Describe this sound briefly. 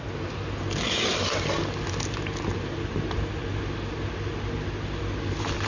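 Foil bag crinkling as it is handled and set down on a workbench, in three bursts.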